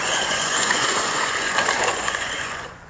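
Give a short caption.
Battery-powered radio-controlled buggy driving over loose gravel: motor whine and tyres crunching. There are two runs.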